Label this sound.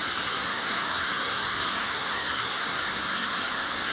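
waterfall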